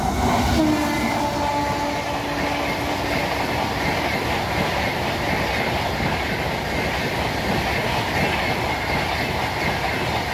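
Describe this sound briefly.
WAP-7 electric locomotive hauling the Deccan Queen express sounds its horn.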